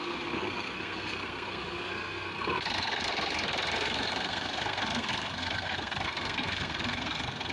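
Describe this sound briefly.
Diesel engines of a JCB backhoe loader and a farm tractor running steadily, with a few heavy thumps as the loader bucket handles soil.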